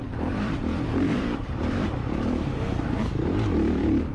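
Honda CRF450RX's 450 cc four-stroke single-cylinder engine revving up and down as the throttle is opened and closed, the pitch rising and falling several times.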